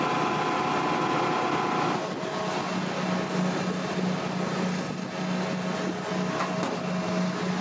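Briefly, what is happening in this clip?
Steady machinery drone on an aircraft flight line: a strong low hum with fainter, steady higher whines.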